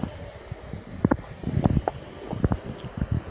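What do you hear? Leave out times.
Steady, high-pitched insect chorus.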